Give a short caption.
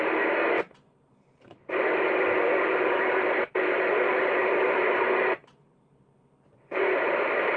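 AM CB radio on the 27 MHz band.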